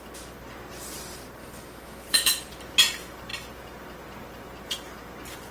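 Toddler's plastic spoon clinking against a porcelain bowl while eating: a few sharp clicks, three loud ones close together about two to two and a half seconds in, then a couple of fainter ones, over a steady low hum.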